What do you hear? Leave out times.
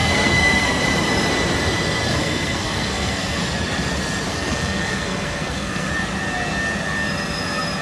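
Southern Class 377 Electrostar electric multiple unit running past along the platform.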